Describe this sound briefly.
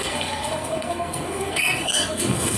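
Small caged pet birds chirping.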